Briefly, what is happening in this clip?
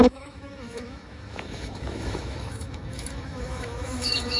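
A swarm of bees buzzing steadily around their nest in a brick wall, the buzz wavering in pitch as bees fly close past. Several sharp knocks stand out above the buzz as the loudest sounds.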